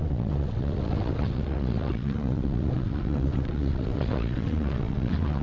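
Wind buffeting the camera's microphone while sailing a Kitewing wing sail at speed over lake ice: a loud, steady low rumble with a fainter rush above it.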